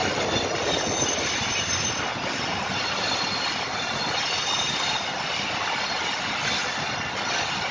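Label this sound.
train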